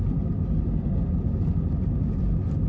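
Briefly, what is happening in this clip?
Cabin sound of an Airbus A320-214's CFM56 engines at low power while the jet taxis: a steady deep rumble with a faint steady whine over it, heard from a window seat over the wing.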